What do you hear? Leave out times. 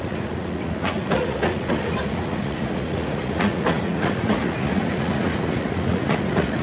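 Freight train of covered hoppers and tank cars rolling steadily past.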